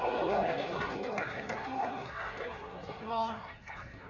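Several voices talking and calling out over one another at a football pitch, loudest in the first second.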